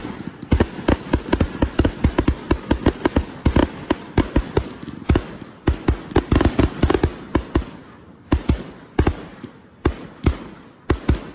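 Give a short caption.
Aerial fireworks firing in rapid volleys.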